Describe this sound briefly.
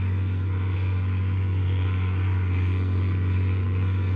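Fiat 1500 tractor's diesel engine working under steady load, pulling a four-furrow mounted plough through stubble. It makes a constant low drone that grows gradually louder.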